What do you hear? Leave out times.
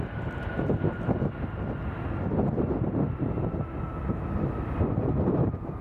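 Boeing 767-300 airliner landing and rolling out: a steady roar from its turbofan engines, with a whine that falls slowly in pitch as it passes and moves away.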